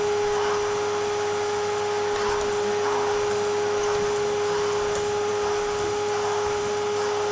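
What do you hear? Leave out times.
A 20-year-old Numatic Henry tub vacuum cleaner running steadily with a constant whine.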